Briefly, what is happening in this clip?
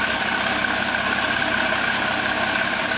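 Porsche 997.2 Turbo S twin-turbo 3.8-litre flat-six idling steadily after a cold start, heard from behind at the exhaust tips.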